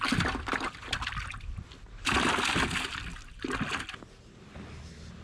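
Water splashing and sloshing as a freshly caught bluegill is dropped into a bucket of water and thrashes there, in a few noisy bursts; the loudest comes about two and a half seconds in.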